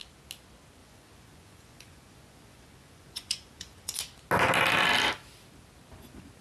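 Plastic Lego pieces clicking as they are fitted onto a small model: a few light clicks, then a quicker run of clicks and, about four and a half seconds in, a short dense clatter of plastic parts that is the loudest sound.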